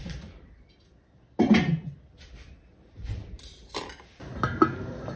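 Kitchen clatter of knife, plates and pots on a stone counter: a few separate knocks and clinks, ending in sharp metallic clinks that ring briefly. A steady hiss sets in near the end.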